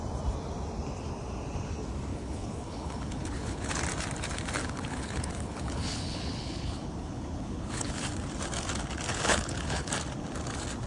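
Clear plastic zip bag of ground coffee crinkling and rustling in several short bursts, starting about three and a half seconds in, as coffee is scooped out of it with a plastic spoon into a paper filter. A low steady rumble sits underneath.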